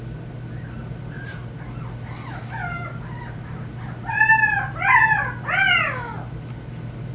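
Biewer Yorkshire terrier puppy making high, meow-like whining cries, which the owner calls lion cub noises. Soft cries start about a second in, then come three louder ones in quick succession, each rising and then falling in pitch.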